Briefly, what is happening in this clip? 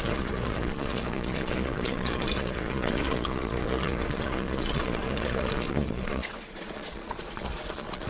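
Mountain bike ridden over bare rock and a rough dirt trail.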